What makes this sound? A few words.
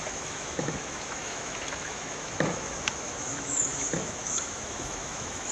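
boat paddle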